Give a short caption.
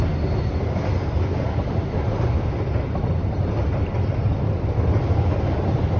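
Coal train of open hopper wagons rolling steadily past behind a pair of CC205 diesel locomotives, a continuous deep rumble of wheels on rail with some clickety-clack.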